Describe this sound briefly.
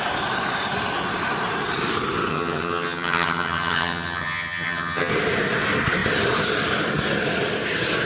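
Gas blowtorch flame burning with a steady rushing hiss as it singes the hide of a cow's head and hooves.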